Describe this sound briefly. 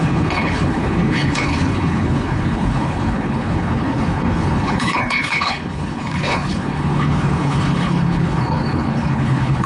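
Metal ladle scraping and clinking against a metal cooking pot and plate while chicken in sauce is served.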